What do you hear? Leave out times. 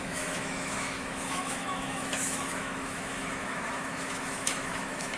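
Paper pages of a homemade notebook being turned and pressed flat, giving a few light rustles and taps.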